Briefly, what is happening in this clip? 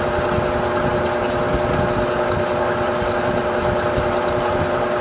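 Electrolux Silent Control 12 kg (LAC12) top-loading washing machine on a normal spin, its motor and drum spinning at a constant speed with a steady whine of two held tones over a rushing hum. This is a normal-speed spin to wring out clothes that the slower Silent Cycle spin left soaking wet.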